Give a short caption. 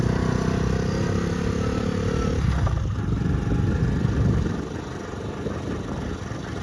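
Motorcycle engine running, its pitch shifting now and then.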